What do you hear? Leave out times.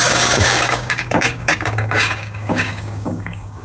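A cordless power screwdriver runs steadily, backing out the Torx screws on the dishwasher's bottom panel.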